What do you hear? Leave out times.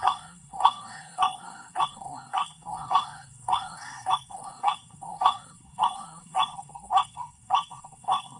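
Watercock calls.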